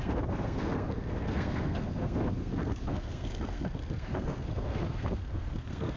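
Wind buffeting the microphone as a steady, loud low rumble, with scattered short knocks and rattles through it.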